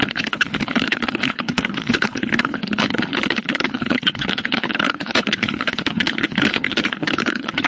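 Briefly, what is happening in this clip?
Road bicycle jolting over cobblestones, picked up by a camera mounted on the bike: a continuous dense rattle and clatter of the frame and mount shaking on the stones.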